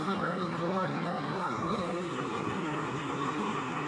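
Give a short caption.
The gas burner of a small firebrick forge running steadily at 10 psi gas pressure, a loud, even noise of gas and flame that does not change, within minutes of being lit.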